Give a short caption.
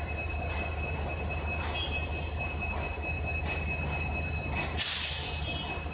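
Diesel-hauled passenger train standing at the platform.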